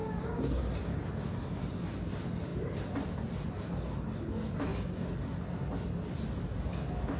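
A cloth duster is wiping marker off a whiteboard with a soft, steady rubbing. A couple of light knocks come through, the loudest about half a second in and another about four and a half seconds in.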